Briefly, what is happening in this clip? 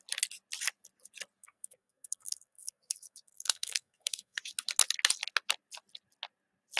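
Wax-paper wrapper of a 1990 Fleer basketball card pack crinkling and tearing as it is peeled open by hand, in a run of short, crisp crackles with brief pauses between them.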